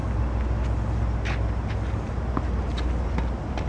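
A few faint, sharp pops of tennis balls struck by rackets and bouncing on a hard court during a rally, over a steady low rumble.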